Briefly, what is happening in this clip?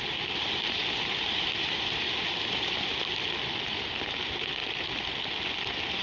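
Steady rain falling, with many small drops ticking close by.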